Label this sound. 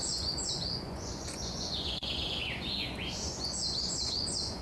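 bird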